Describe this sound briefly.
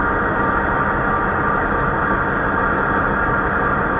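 HO-scale model diesel locomotive running slowly along the track, giving a steady engine-like drone.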